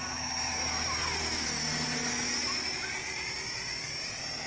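Radio-controlled model helicopter flying low and close, its motor and rotors making a steady high whine over rotor noise. The sound swells to its loudest about two seconds in as the helicopter passes.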